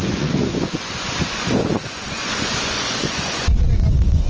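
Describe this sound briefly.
Small sea waves breaking and washing up a sandy beach.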